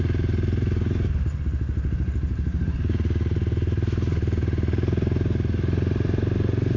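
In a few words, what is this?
motorcycle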